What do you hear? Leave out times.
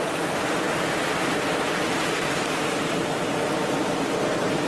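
Ocean surf breaking and washing up the beach.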